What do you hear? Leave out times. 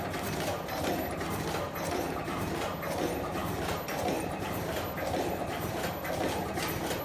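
HR-602 automatic double-end wire crimping machine running in production: its presses, cutters and wire feed make a fast, even rhythm of metallic clacks over steady machine noise.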